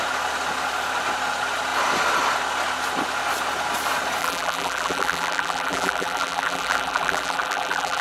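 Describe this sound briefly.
Rice combine harvester's engine running steadily, with scattered short rustles and clicks as clogged rice straw and roots are pulled out of its rear straw cutter by hand.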